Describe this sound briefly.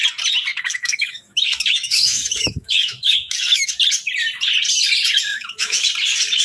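Budgerigars chattering and chirping in a fast, dense warble.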